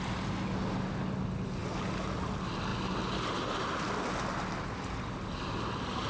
Soundscapes > Nature
Waves on a Beach (distant talking)
the waves of water lapping at a small Thames beach in London
beach, lapping, london, ocean, sea, seaside, shore, wave, waves